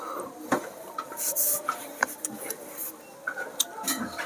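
Handwriting: irregular scratchy strokes of a pen on a writing surface, with a few sharp taps as the tip is set down and lifted.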